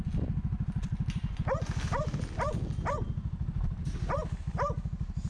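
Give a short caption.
Kelpie barking in short clusters of two or three barks, again and again, over the steady low running of a CFMOTO UForce 550 side-by-side's single-cylinder engine.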